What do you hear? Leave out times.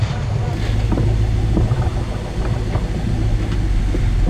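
Rock crawler's engine running steadily as the buggy climbs a steep rock face, with scattered ticks and knocks over it.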